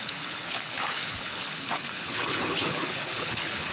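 Hot oil sizzling in a frying pan on a gas camp stove: a steady crackling hiss with scattered small pops.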